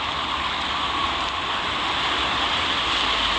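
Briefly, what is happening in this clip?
Heavy rain and running floodwater on a street as a steady hiss, with passing traffic, cut into several short takes that start and stop abruptly.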